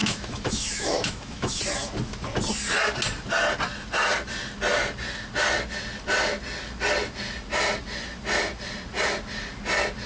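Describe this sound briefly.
A man panting hard after a Tabata interval on a rowing machine.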